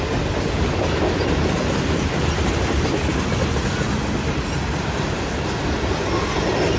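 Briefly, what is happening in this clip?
Freight train cars (tank cars, covered hoppers and a coil car) rolling past, with steel wheels rumbling and clacking on the rail.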